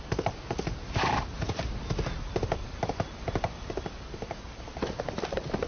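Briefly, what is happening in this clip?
Horses' hooves clip-clopping at a quick pace.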